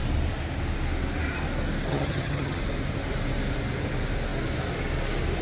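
Steady low drone of a river cruise boat's engines, with a rough, fluctuating rumble over it.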